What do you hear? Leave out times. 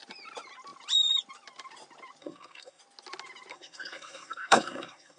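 Hands prying at and handling the plastic base of a laptop opened for a drive swap: irregular clicks, scrapes and rustles of plastic, some sharper snaps, over a faint steady high tone.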